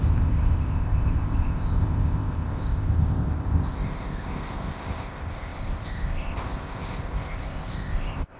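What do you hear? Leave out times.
Small birds singing.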